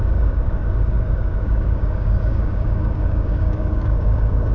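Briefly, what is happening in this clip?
Volvo semi truck's diesel engine and road noise droning steadily while driving, with a steady high whine on top.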